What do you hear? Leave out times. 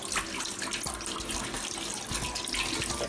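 Hydrogen peroxide poured from a bottle in a steady stream, splashing into a clear plastic tub already holding liquid.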